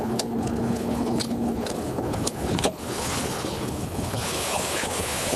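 A few sharp clicks and some rustling from the cab-over bunk's aluminium guard rods and netting being handled, over a steady low hum.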